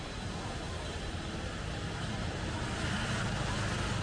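Street traffic with motor scooters running past at close range; a scooter's engine rumble swells near the end as it passes close by.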